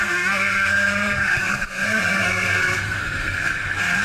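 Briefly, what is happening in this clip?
Motocross dirt bike engine revving hard, its pitch climbing and dropping again and again as the rider shifts through the gears. It is heard from a helmet-mounted camera.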